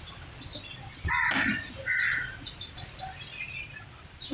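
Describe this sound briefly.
Several birds chirping in the trees: many short, scattered calls.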